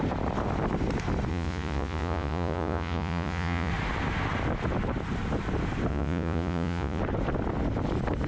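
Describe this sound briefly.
Steady, loud wind buffeting an action camera's microphone on a road bike ridden at about 30 mph in a racing pack.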